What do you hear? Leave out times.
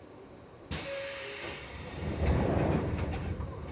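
Seibu 2000 series electric train releasing compressed air.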